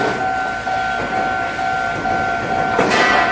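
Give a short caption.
Red Meitetsu electric commuter train running past close by.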